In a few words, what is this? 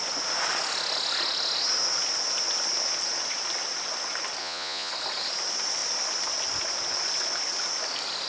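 insect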